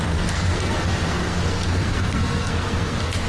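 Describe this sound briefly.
Steady low background hum.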